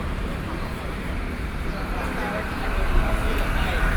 walking in the Dragon and Tiger Pagodas, Chinese tourists, Traffic Sound, The weather is very hot
Kaohsiung City, Taiwan